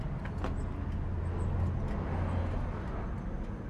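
Steady low rumble of motor vehicle noise, with a few faint clicks.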